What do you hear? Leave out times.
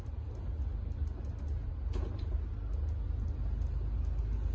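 Steady low rumble of a double-decker bus driving, heard from inside on the upper deck.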